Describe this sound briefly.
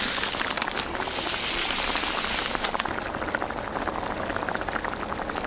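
Tomato juice gushing from a jar onto mackerel and vegetables in a metal roasting pan, a continuous pouring of liquid.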